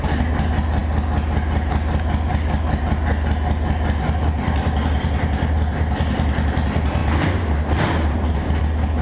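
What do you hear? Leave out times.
Harley-Davidson Sportster XL883's 883 cc V-twin engine running steadily, with a regular low firing beat throughout.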